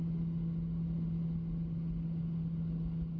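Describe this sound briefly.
Cabin noise of a Boeing 737-900's CFM56-7B turbofans at taxi idle, heard from a window seat beside the engine: a steady low hum over a constant rumble.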